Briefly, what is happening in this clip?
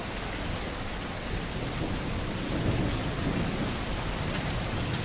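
Heavy rain falling steadily, with low rumbles of thunder.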